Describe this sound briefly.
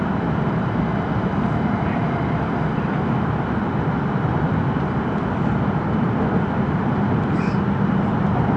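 Steady running noise of an E5 series Shinkansen at speed, heard inside the passenger cabin.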